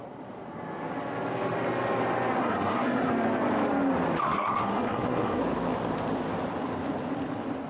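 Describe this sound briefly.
Vehicle driving at speed with tyre and engine noise.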